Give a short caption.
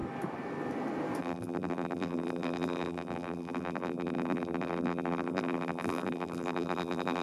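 Luas light-rail tram, an Alstom Citadis, passing close by on street-running track with a steady rumble of wheels and running gear.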